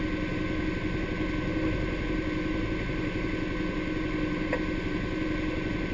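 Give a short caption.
Honda Pioneer 1000 side-by-side's parallel-twin engine idling steadily while the machine stands still.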